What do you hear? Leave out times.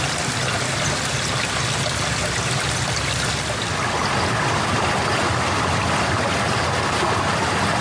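Shallow river running over rocks.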